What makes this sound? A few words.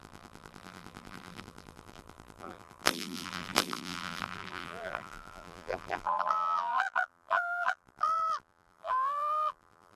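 goose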